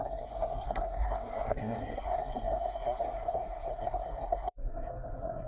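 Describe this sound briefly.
Swimming pool heard underwater through a submerged camera: a steady muffled hum with low rumble and scattered faint knocks and water noise.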